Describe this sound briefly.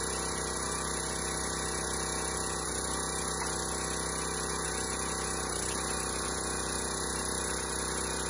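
Small gas engine of a 25-ton hydraulic log splitter running steadily while the ram splits oak rounds. The engine note shifts slightly a few times.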